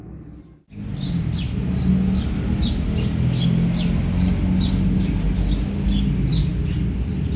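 Small birds chirping repeatedly, short high falling chirps two or three times a second, over a steady low hum; the chirping starts about half a second in.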